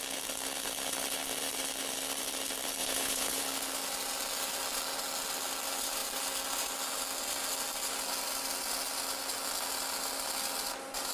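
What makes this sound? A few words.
welding arc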